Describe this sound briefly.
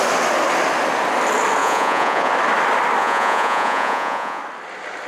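Road vehicles driving past, vintage buses among them, with engine and tyre noise. It comes in two swells.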